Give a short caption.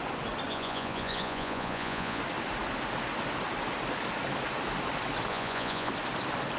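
A mountain stream rushing over boulders: a steady, even rush of water.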